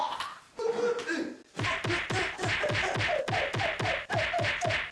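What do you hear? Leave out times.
A mock fight.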